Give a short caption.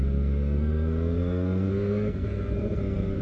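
Sport motorcycle engine heard from the rider's seat at low road speed.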